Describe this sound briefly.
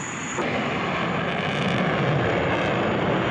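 Military jet engine noise across edited shots: an F-16E/F Block 60 fighter passing.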